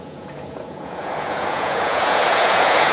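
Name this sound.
model train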